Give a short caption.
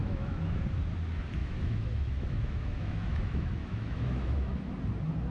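Wind buffeting the microphone in an uneven low rumble, over the steady wash of ocean surf on the beach, with faint voices of beachgoers in the background.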